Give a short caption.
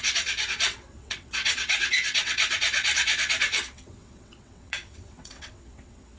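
Hand file rasping on a small pin from a gas blowback airsoft rifle's nozzle assembly, in quick short back-and-forth strokes. There are four runs of filing.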